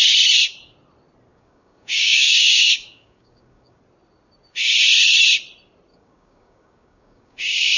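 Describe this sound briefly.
Australian masked owl calling.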